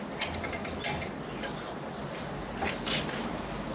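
Nylon cable ties being pulled tight around plastic bird spikes on a TV aerial: several short ratcheting zips and clicks.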